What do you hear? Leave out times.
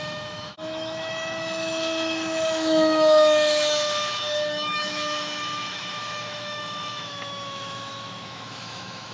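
Electric RC plane in flight: the Grayson Super Megajet v2 brushless motor on 3S and its 6x4 prop give a steady high whine.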